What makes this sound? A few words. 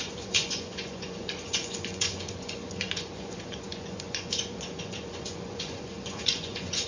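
room tone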